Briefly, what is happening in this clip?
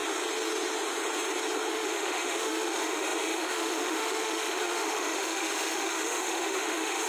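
The Rolls-Royce Trent XWB-97 turbofans of an Airbus A350-1000 running at taxi idle.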